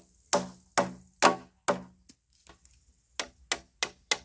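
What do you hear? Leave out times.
Handsaw cutting across a pine/spruce timber beam in quick strokes.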